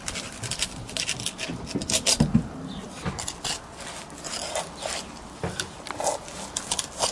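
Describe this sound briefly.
A knife cutting into an albacore tuna: irregular crackling clicks and scrapes as the blade slices through skin and flesh, with sharper knocks against the wooden table.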